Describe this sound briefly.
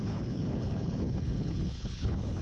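Wind rushing over the microphone during a zipline ride, with a faint whine from the trolley wheels running along the steel cable.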